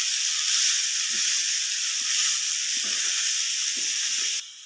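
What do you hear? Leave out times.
Shredded vegetables and grated coconut sizzling steadily in a non-stick pan as a wooden spatula stirs them.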